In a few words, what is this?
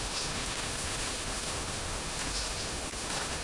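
insect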